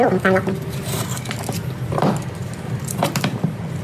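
Utility knife trimming Scotch tape stuck over a knife blade on a cutting mat: light scratchy cutting and tape noise with small clicks, and one sharp click a little over two seconds in.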